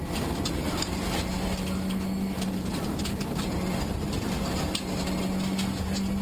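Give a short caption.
Rally car's engine heard from inside the cabin at high revs, its pitch climbing and dropping back several times as it shifts through the gears, with many sharp ticks of gravel striking the car's underside.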